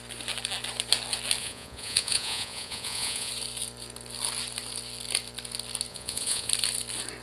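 A long latex twisting balloon being squeezed and twisted by hand: the latex rubbing against the fingers and itself, with many small irregular clicks.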